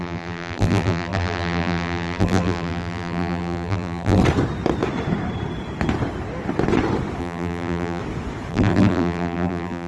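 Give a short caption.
Aerial fireworks shells bursting in a display.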